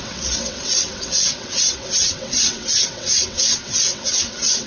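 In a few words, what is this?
paint roller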